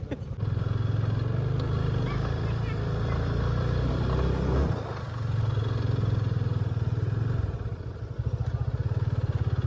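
Yamaha motorcycle engine running under the rider at low road speed, a steady fast pulsing of its firing strokes. It starts suddenly after a moment of silence and changes briefly about five seconds in, then carries on.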